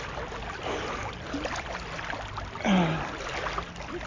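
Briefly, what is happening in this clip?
A swimmer in ice-cold river water breathing hard.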